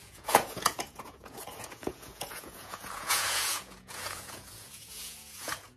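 Packaging handled by hand during unboxing: a few sharp clicks and taps, then plastic wrapping crinkling and tearing twice, about three and four seconds in.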